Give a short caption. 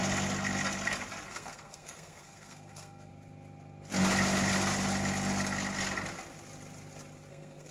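A 2 HP electric motor drives a Kelani Komposta KK100 compost shredder, which runs with a steady hum.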